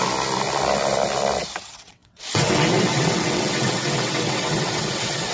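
Cordless electric ratchet with a 13 mm socket running steadily, backing out the bolts of a mower deck's belt cover. It stops for a moment about two seconds in, then runs again.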